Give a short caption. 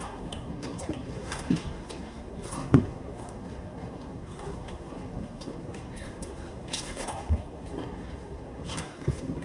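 Crunching and chewing of rolled corn tortilla chips (Takis), a scatter of short, faint crackles.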